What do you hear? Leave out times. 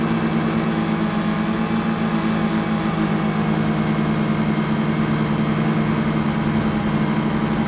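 A prototype drone's electric motors and propellers, heard close up from the aircraft itself, with a loud steady hum.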